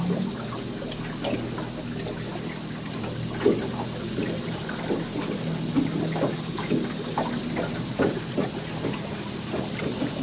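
Water lapping and trickling against an aluminum boat hull in many small irregular splashes and ticks, over a steady low hum.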